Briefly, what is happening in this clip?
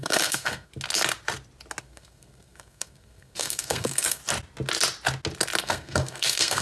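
Fluffy slime squeezed and kneaded by hand on a desk, giving off sharp sticky clicks and pops.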